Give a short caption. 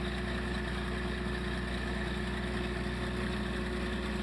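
1974 Poclain SC 150 hydraulic excavator's diesel engine running steadily at a loud, even pitch.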